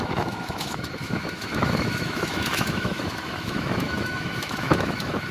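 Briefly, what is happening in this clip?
Open rickshaw moving along a road: steady ride noise with frequent rattles and knocks from the vehicle's frame.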